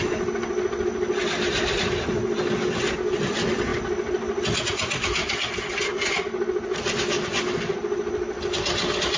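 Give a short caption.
Wood lathe motor humming steadily while a hand-held turning tool cuts the spinning bamboo workpiece, in bursts of rough scraping and rapid chatter that come and go as the tool bites.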